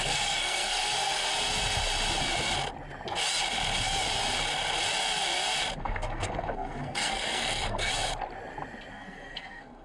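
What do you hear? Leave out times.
Hydraulic chainsaw running underwater on a hydraulic supply of about 4 gallons per minute, with a steady whine and a harsh hiss as it cuts into submerged timber.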